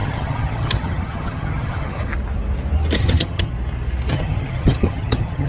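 Gloved hands pressing and working potting soil around a cherry tomato seedling in a pot: soft scraping and rustling with a few sharp clicks, bunched about halfway through and again near the end, over a low steady rumble.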